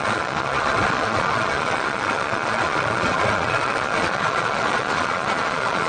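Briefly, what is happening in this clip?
Gear hobbing machine running, its hob cutting the teeth of a bronze worm wheel: a steady, even machine noise.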